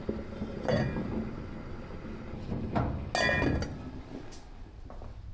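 Enamel pot lid clinking on its pot, a ringing metallic clink about three and a half seconds in that is the loudest sound. Two lighter clinks of kitchenware come about a second and a half and three seconds in.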